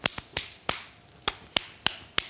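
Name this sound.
clicks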